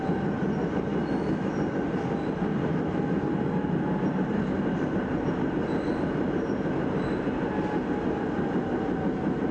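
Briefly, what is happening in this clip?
ČKD Tatra KT8D5R.N2 articulated tram running, heard from inside the passenger compartment.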